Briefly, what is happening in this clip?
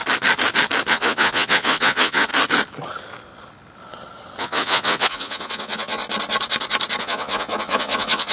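Antler being ground on an abrasive stone.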